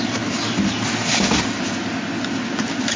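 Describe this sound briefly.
Cardboard packaging being handled: scraping and rustling against the sides of a large shipping box.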